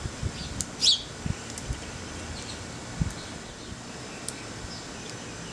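Sparrows chirping: one clear chirp about a second in, then a few fainter ones, with some low thuds in the first few seconds.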